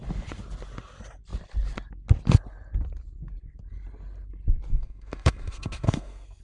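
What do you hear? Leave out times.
Rustling and scraping broken by several sharp knocks.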